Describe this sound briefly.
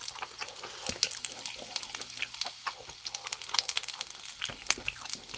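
Chicken skewers sizzling and crackling as they grill, a dense run of irregular pops and crackles.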